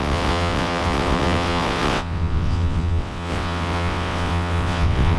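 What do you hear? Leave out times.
Ocean surf washing and breaking against the boulders of a rock jetty, with strong wind buffeting the microphone as a heavy rumble underneath.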